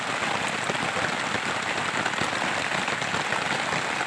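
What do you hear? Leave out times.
Heavy rain falling on rocks and a shelter, with many close drop hits.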